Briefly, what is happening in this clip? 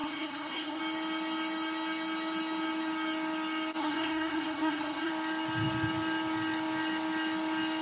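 Random orbital sander running against a poplar box on a wood lathe: a steady motor whine over the hiss of sandpaper on wood.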